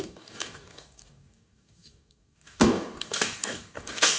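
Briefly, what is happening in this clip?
A large mass of glossy green slime squeezed, folded and poked by hand, giving irregular bursts of wet squishing and crackling pops. After a quieter stretch.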